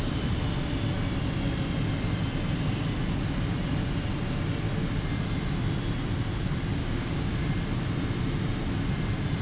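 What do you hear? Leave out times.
Boeing 777-200ER cabin noise at a window seat beside the wing's Pratt & Whitney PW4090 turbofan during the approach descent: a steady deep rush of engine and airflow. Faint high whines slide up and down in pitch now and then.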